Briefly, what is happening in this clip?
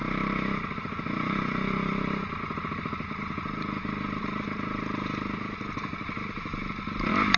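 2006 Honda CRF250R dirt bike's single-cylinder four-stroke engine running under changing throttle, rising and falling as it is ridden.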